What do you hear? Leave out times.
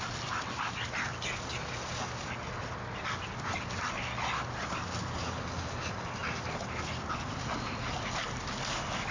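Two excited pit bulls giving short yips and whines, scattered throughout with a few louder ones, while chasing a flirt-pole lure.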